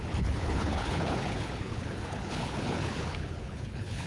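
Sea waves washing on the shore, with wind buffeting the microphone in low rumbling gusts.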